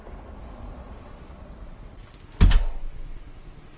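A door shut with one loud thump about two-thirds of the way in, a few faint clicks just before it and a short ringing tail after. Before it, a low steady rumble.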